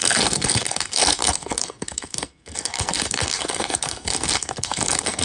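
Wrapper of a trading-card pack being torn open and crinkled by hand, in two spells with a brief pause a little over one and a half seconds in.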